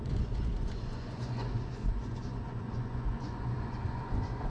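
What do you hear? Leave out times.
Car driving slowly in city traffic, heard from inside the cabin: a steady low rumble of engine and tyres on the road.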